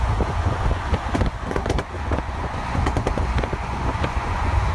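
Ford Focus ST Mk2's turbocharged five-cylinder engine running at speed, with irregular sharp pops and crackles from its exhaust over a heavy steady rumble of road and wind noise.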